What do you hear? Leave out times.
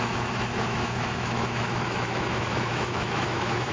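Steady machinery noise with a strong low hum, typical of a ship's engine-room machinery running.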